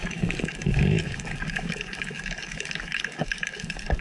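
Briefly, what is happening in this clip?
Underwater sound through a GoPro's waterproof housing.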